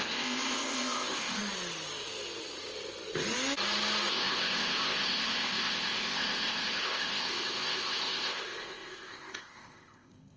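NutriBullet personal blender motor blending tomatoes into a purée. The motor slows and winds down about one and a half seconds in, starts again a second and a half later, and runs steadily. It winds down near the end, followed by a sharp click.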